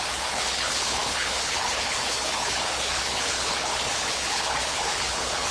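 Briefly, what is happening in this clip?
Steady rushing of a waterfall: an even wash of falling water that does not let up.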